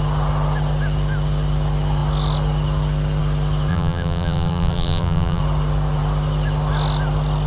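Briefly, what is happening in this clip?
Steady low electrical hum under night ambience in the bush.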